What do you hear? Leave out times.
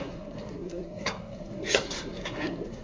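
A cooking utensil scraping and clinking against a frying pan a few times while tomato, onion, garlic and chiles cook in it, over a steady low hum.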